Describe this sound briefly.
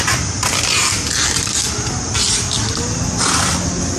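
Wind on the microphone and road noise from riding in an open vehicle: a steady hiss and rumble that swells in irregular gusts.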